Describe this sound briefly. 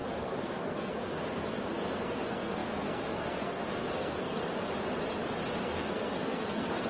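NZR Ka class 4-8-4 steam locomotive 942 working hard as it approaches, its exhaust loud and continuous.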